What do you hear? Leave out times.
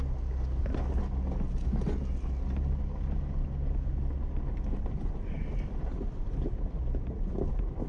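Jeep crawling along a rough dirt trail, heard from inside the cab: a steady low engine drone with wind noise and scattered knocks and rattles from the body and suspension over the bumps.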